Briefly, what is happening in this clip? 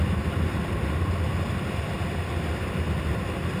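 Rushing wind buffeting a helmet-mounted camera's microphone during a wingsuit flight.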